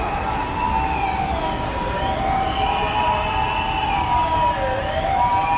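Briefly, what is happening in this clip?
Emergency vehicle siren sounding a steady two-note hi-lo pattern, the pitch pattern of a Japanese ambulance siren.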